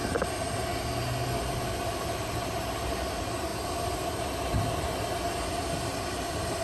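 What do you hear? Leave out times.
Vintage 1940s Preway P4521 camp stove burner burning with a steady rushing hiss, broken by occasional sharp metallic ticks.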